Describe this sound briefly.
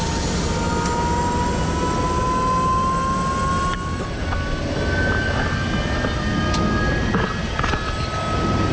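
Helicopter turbine engine and rotor running, heard inside the cabin: a loud, steady low rumble with a high whine.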